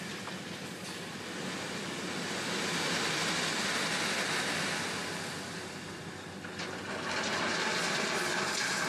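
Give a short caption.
Dump truck's engine running steadily while gravel and rubble slide out of its raised tipper bed with a rushing, rumbling hiss.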